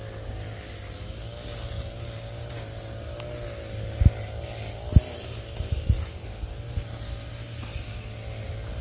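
Footsteps and handling bumps of a walker on a dirt forest path, with three sharp thumps around the middle, over a steady low rumble and a faint wavering hum.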